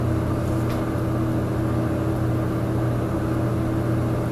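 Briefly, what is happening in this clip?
Steady mechanical hum.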